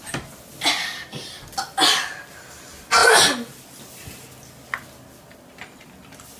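A person coughing: three short harsh coughs, the third, about three seconds in, the loudest.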